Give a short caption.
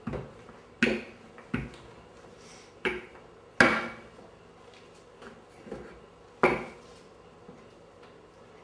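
Wooden rolling pin knocking and rolling on a wooden tabletop as roti dough is rolled out: a handful of sharp knocks.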